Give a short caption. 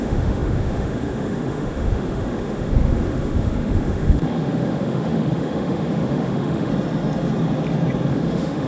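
Wind on the microphone.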